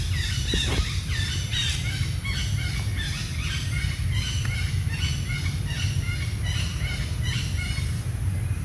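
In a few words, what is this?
baby monkey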